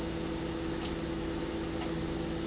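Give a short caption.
Steady electrical hum and hiss of the recording background.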